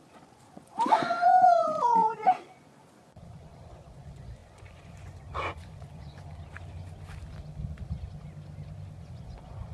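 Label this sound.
horse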